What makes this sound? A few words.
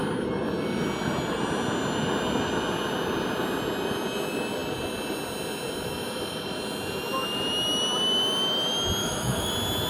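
jet turbine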